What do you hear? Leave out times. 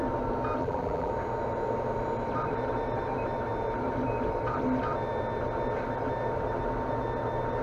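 Tevo Tornado 3D printer printing: its stepper motors give short, shifting pitched whines as the head and bed move, over a steady fan noise and a constant high hum.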